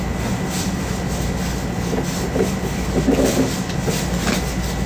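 Soft rubbing and handling noises over a steady low hum as an abaya is worked over with a standing garment steamer, with faint muffled speech a little past three seconds.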